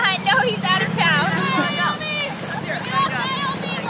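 Several people's voices calling out and talking indistinctly at a distance, in short overlapping bursts, over a steady low hum.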